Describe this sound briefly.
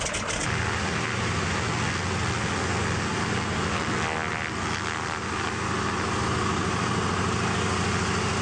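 De Havilland Beaver's nine-cylinder Pratt & Whitney R-985 radial engine and propeller running steadily and loudly.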